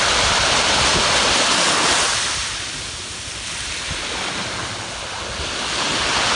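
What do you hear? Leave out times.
Small waves breaking and washing up over a shell-strewn beach.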